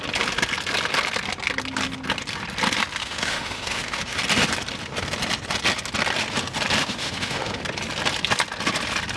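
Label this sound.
plastic bag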